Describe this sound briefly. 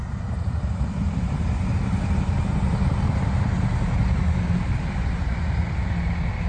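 Three-car Class 166 Thames Turbo diesel multiple unit passing slowly.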